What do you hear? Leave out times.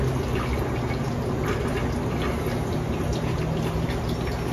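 Liquid dripping in faint scattered ticks over a steady low hum.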